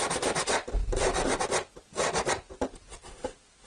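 Sandpaper on a hand sanding block rubbing along the edge of a foam fillet piece to trim it: a quick run of short strokes in the first second, then a few longer strokes that thin out and stop near the end.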